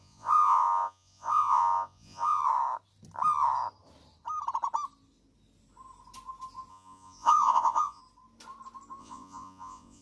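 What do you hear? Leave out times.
Zebra dove (perkutut) cooing.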